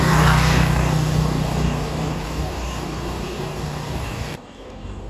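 A vehicle passing close by: a low engine hum and road noise swell to a peak about half a second in, then slowly fade. The sound drops away suddenly about four and a half seconds in, leaving a quieter background.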